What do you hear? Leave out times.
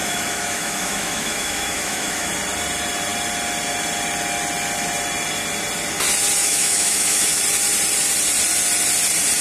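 Awea BM-1020 CNC machining center running with a steady hum and a few steady whining tones.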